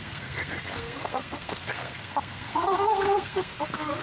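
Chickens clucking softly while feeding on watermelon, with one louder, wavering call about three seconds in.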